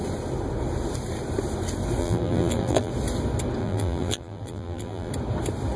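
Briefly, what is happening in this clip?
Steady low rumble of a car's engine and tyres heard from inside the cabin while creeping through slow traffic on a wet street.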